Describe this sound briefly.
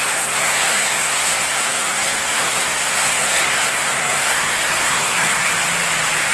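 Heavy rain falling steadily in a downpour, a constant even rush of water on the street and surfaces, with no letup.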